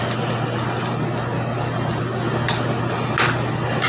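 A few small, sharp clicks and ticks of a thin metal street-sweeper bristle being worked into the seam of a glued plastic power-bank case, the loudest about three and a half seconds in, over a steady low hum.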